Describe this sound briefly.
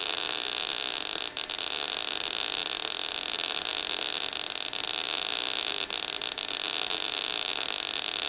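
MIG welding arc burning a steady crackling hiss as a bead is run with 0.023-inch ER70S-6 wire under 75/25 argon–CO2 shielding gas.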